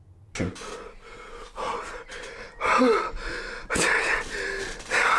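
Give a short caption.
A young man gasping and sobbing in distress.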